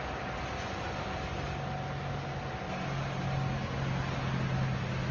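CNC plasma cutting machine running: a steady hiss with a low hum that grows louder about one and a half seconds in.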